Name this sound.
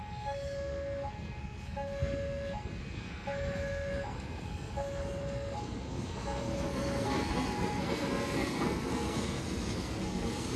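level crossing alarm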